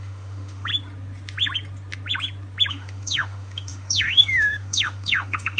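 Silver-morph Java sparrow singing: a string of short sharp chirps and falling whistled notes that come faster toward the end, over a steady low hum.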